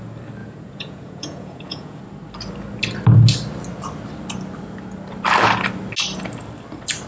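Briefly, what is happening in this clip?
Close-miked chewing and crunching of chicken nuggets and French fries, with many short wet mouth clicks and crackles.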